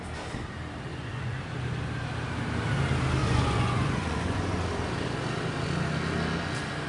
Fuzhong St 台南府中街 - A bird singing in a birdcage
A bird singing in a birdcage. 黑輪店旁鳥籠內小鳥鳴唱聲
Tainan City, Taiwan, 23 March 2014